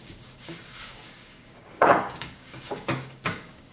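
Hands rubbing butter over a metal bun pan: soft rubbing with a few light taps, and a louder scuff about two seconds in.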